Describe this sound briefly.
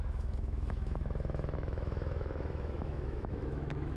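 Police helicopter rotor running overhead, a loud steady low throbbing picked up by an officer's body camera, with a few light clicks of gear.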